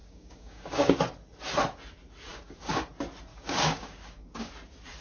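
A handful of short, irregular knocks and scrapes of tools and parts being handled at a workbench.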